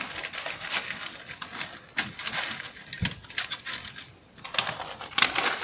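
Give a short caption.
Pieces of Whiskas cat food rattling and clicking into a bowl as the plastic bag is shaken and crinkled, in irregular bursts with short pauses.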